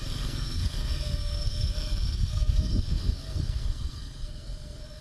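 Small quadcopter's four brushless motors and propellers whining steadily in flight, over a rough low rumble. The sound eases off in the last second or so as the drone draws away.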